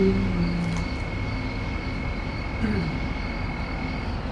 neoscenes: guys late at night
NY, USA, 8 August 2008